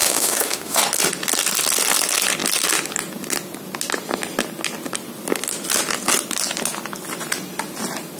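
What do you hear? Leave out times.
Clear plastic zip-lock bags of mounting hardware crinkling and rustling as they are handled, in repeated bursts.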